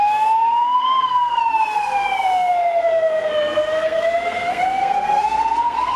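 A siren wailing, its pitch gliding slowly up and down: it rises for about a second and a half, falls for the next two and a half, rises again, and turns downward near the end.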